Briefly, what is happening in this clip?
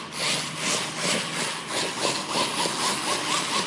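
Twin small plastic-geared DC motors of a robot car whirring in stop-start bursts as it drives and turns.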